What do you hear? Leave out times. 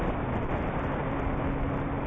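Motorcycle engine heard from the rider's helmet amid wind rush. The engine note falls as the bike slows.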